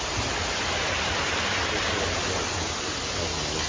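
A steady rushing noise, swelling slightly in the middle.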